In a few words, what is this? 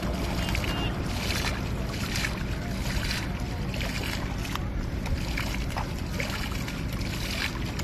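water splashing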